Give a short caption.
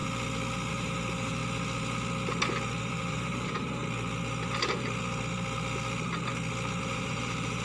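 Sany SY55C mini excavator's diesel engine running steadily as the machine digs a drainage ditch.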